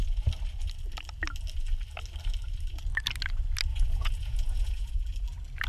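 Underwater sound through a camera housing: a steady muffled low rumble of moving water, with scattered sharp clicks and pops, the loudest about three seconds in and again near the end.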